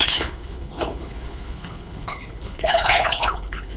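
Plant milk poured from a carton into a stainless steel milk jug, with a few light knocks as the jug and carton are handled.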